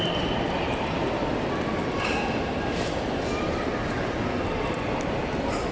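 Indoor shopping-mall ambience: a steady hubbub of indistinct distant voices, with occasional footsteps on the hard tiled floor.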